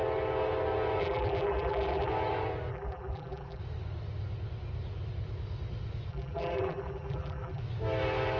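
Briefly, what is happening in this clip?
Diesel freight locomotive's multi-note horn sounding as the train approaches.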